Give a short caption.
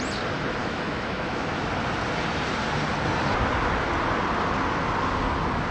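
Distant welding noise carrying across a shipyard drydock.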